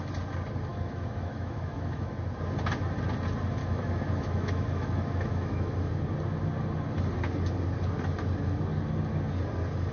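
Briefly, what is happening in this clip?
Hitachi Zaxis 210-5G crawler excavator's diesel engine running steadily with a low pulsing drone, and a few sharp knocks and clanks now and then.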